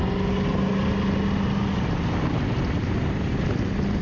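7.3 L Powerstroke V8 turbo-diesel running under load with a straight-piped turbo-back exhaust (no muffler, no catalytic converter), rolling coal on a performance tune. The engine note drops away about halfway through and returns near the end, with wind rushing over the microphone.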